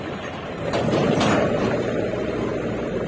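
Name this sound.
tractor engine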